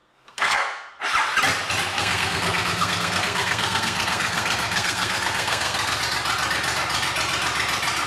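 Suzuki VL1500 Intruder LC's V-twin engine, fitted with aftermarket pipes, being started. A first loud burst under half a second in dies back, then the engine catches and settles into a steady, even idle.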